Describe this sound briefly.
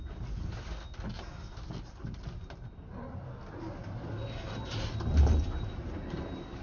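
Elevator car in motion.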